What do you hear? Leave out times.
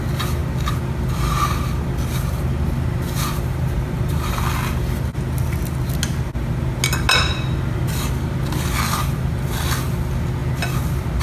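Hands pressing and rubbing raw chicken strips into panko breadcrumbs on a ceramic plate, making soft, scattered crumbly rustles.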